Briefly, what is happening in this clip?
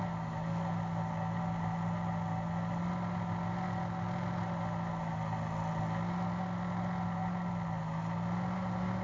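Multirotor drone's electric motors and propellers humming steadily, picked up by the camera mounted on the drone.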